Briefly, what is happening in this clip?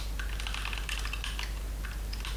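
Typing on a computer keyboard.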